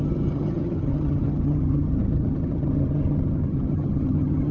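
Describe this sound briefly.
Suzuki V-Strom 650's V-twin engine running under way, its pitch rising and falling with the throttle and shifting in steps, as with gear changes.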